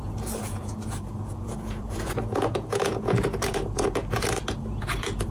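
Fingers scratching and rubbing over the textured upper and raised grip elements of an Adidas Predator Accuracy football boot: a run of short, scratchy rustles from about two and a half seconds in to a little past five seconds, with one more near the end, over a faint steady hum.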